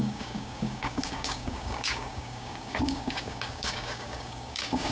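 Scattered light clicks and taps of small clear plastic slime containers and lids being handled on a tabletop, a dozen or so irregular ticks with a sharper one about two seconds in and near the end.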